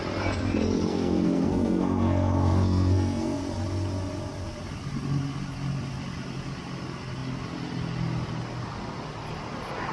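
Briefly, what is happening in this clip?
Motor vehicle engines passing close by in traffic.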